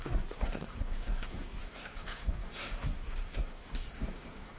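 Eating sounds at close range: chewing and lip smacks, and fingers mixing rice on steel plates, heard as irregular soft clicks, smacks and knocks.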